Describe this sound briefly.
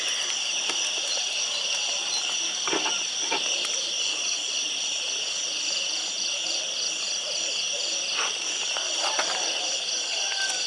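Steady chorus of night insects such as crickets: several overlapping high, fast-pulsing trills that hold an even level throughout.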